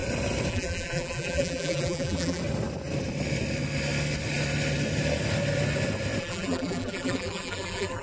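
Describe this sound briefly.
Honda XR250 Tornado's single-cylinder four-stroke engine running as the motorcycle cruises along a dirt road, its pitch shifting a little now and then with throttle and speed.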